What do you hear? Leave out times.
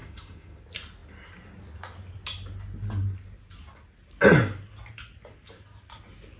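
Fried rice sizzling in an oiled nonstick frying pan.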